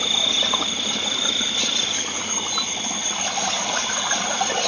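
Night insects, crickets among them, calling steadily: a continuous high-pitched ringing, with a lower trill that fades in and out.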